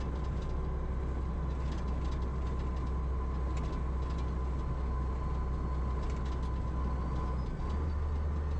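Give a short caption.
Heavy dump truck's diesel engine running steadily at road speed, a deep drone heard from inside the cab.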